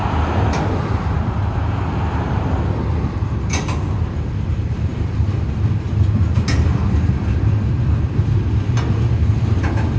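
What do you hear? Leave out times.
Freight train cars rolling past at trackside: a steady low rumble of steel wheels on rail, with scattered sharp clicks as the wheels pass over rail joints.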